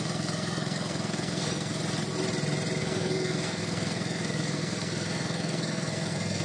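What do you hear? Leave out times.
A small engine running steadily at a constant pitch, with a few faint clicks on top.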